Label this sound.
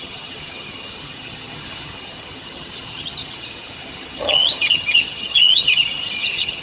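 roe deer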